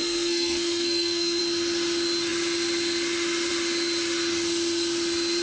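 Ego 56-volt cordless battery leaf blower running at steady speed: a loud rush of air with a steady fan whine and a fainter high whine above it. It cuts off suddenly at the end.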